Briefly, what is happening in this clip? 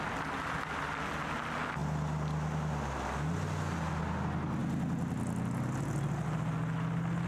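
Cars pulling away one after another, each engine revving and accelerating past with a rising pitch, with abrupt cuts between the cars.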